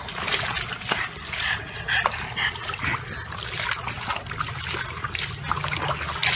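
Water splashing and sloshing in a plastic tub as a dog moves about in it, with water spilling over the rim and spattering onto concrete in quick irregular bursts.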